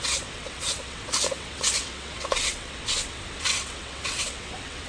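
Prismacolor 2B graphite pencil being sharpened in a clear plastic hand-held box sharpener. The blade shaves the wood and lead with a dry, scraping rasp at each twist, about two a second.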